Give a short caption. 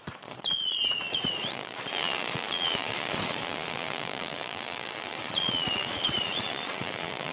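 Fireworks display going off in dense, continuous crackling with scattered bangs, under many short, high, swooping whistles.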